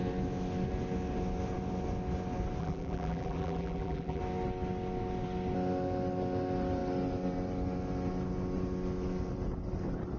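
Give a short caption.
A small motorboat's engine running at a steady cruising speed under way.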